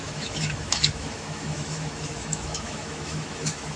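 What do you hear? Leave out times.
Scattered soft clicks and taps of hands working pizza dough in a metal mixing bowl.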